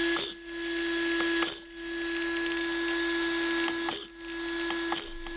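Small electric drive of a model car's windscreen-wiper system running with a steady whine, broken by a handful of sharp clicks at uneven intervals.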